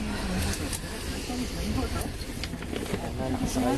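Steady engine and road noise inside the cabin of a moving shuttle vehicle, with people talking over it.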